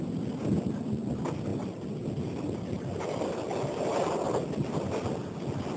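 A passenger train carriage on the move, with a steady rumble of its running gear and wind buffeting the microphone at the open window.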